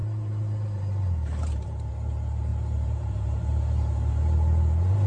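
Ferrari sports car engine running at low revs as the car creeps along, a steady low rumble that drops in pitch early on and picks up again near the end. A brief sharp click sounds about one and a half seconds in.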